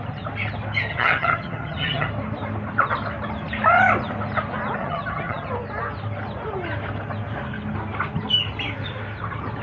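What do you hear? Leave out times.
A flock of free-range chickens clucking and calling as they peck at food.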